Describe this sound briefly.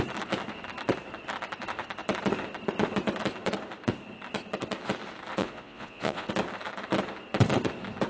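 Fireworks display going off: a dense, irregular string of bangs and crackles, with several heavier booms scattered through, over a faint steady high tone.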